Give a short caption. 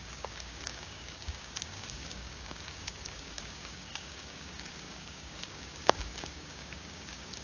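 Light rain falling on the leaves and leaf litter of a hardwood forest.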